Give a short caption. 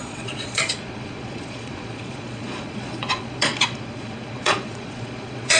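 A utensil scraping and knocking against a stainless steel mixing bowl and a metal baking pan as stuffing is scooped from one into the other.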